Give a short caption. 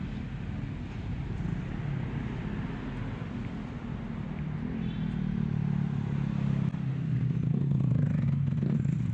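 Road traffic passing close by.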